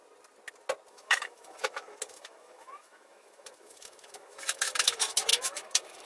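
Scattered light clicks and knocks of parts and tools being handled, turning into a denser clattering rattle over the last two seconds.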